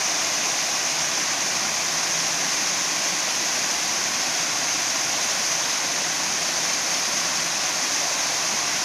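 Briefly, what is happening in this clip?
Rainy-season waterfall pouring over karst limestone rock, a steady rush of falling and splashing water.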